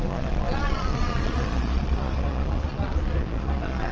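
Town-centre street noise: a steady low rumble of traffic, with faint voices of passers-by about a second in.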